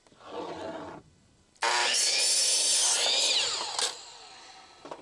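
Electric miter saw starting suddenly and cutting through a wooden board for about two seconds, then winding down with a falling whine, with a sharp clack near the end of the cut. A briefer, quieter sound comes about half a second in.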